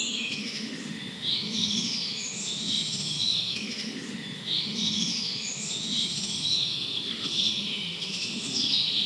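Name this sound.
birds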